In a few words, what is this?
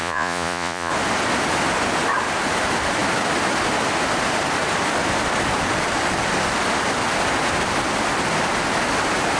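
water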